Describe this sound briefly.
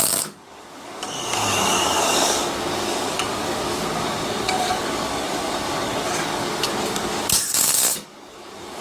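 MIG welder striking short tack welds on a steel lug.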